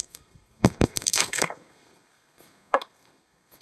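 Handling noise from the recording device being moved: a quick run of sharp knocks and clicks about a second in, then a single click near three seconds and a few faint ticks.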